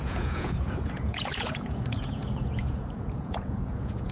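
Light water sloshing beside a kayak, with a short splash about one and a half seconds in as a speckled sea trout is lowered into the water and released.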